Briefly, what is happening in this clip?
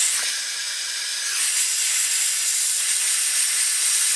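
Dyson Supersonic hair dryer blowing: a steady airy hiss of rushing air with faint high, steady motor tones.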